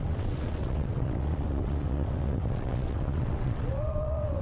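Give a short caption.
Heavy wind buffeting on the microphone of a motorcycle riding at speed, with the bike's engine running under it.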